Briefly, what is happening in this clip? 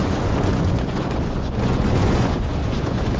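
Wind rushing over a microphone held out of a moving train's carriage window, over the steady running noise of the train along the track.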